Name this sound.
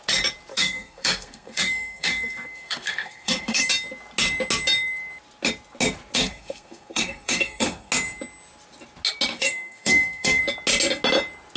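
blacksmith hammer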